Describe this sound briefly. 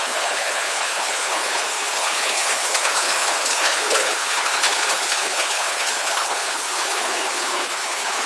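Märklin HO model train running on its track.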